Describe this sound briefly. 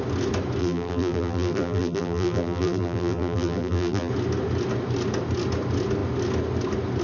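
Washing machine running: a steady, even rumble and hum with a few faint ticks.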